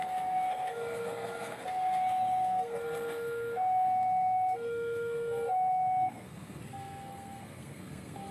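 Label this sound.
level crossing alarm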